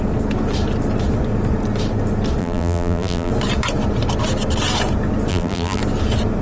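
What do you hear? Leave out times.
Close-up eating sounds: chewing, with a fork clicking and scraping now and then against a plastic takeout bowl.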